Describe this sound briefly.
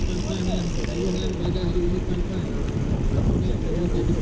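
Wind rushing over the camera microphone of a moving mountain bike, a steady loud rumble.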